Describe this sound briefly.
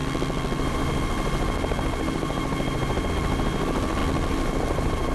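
Tree-trimming helicopter flying.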